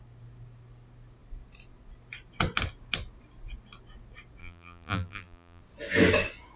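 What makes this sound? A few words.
phone parts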